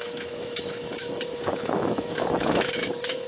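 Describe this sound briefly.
Stick (arc) welding on a steel stair frame: the electrode arc crackling in short spells, with sharp metallic taps and clinks between them. A steady faint hum runs underneath.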